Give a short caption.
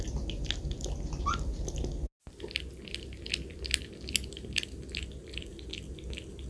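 Cavoodle puppies eating soft puppy mush from a stainless steel bowl: faint, rapid chewing and smacking clicks, broken by three brief silent gaps.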